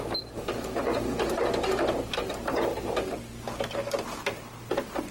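Domestic electric sewing machine stitching a seam in short, stop-start runs, going quiet for about a second near the end.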